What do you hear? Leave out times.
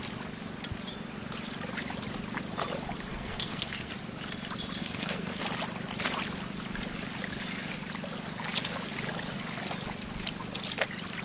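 Water lapping and splashing against the hull of a boat moving over calm sea.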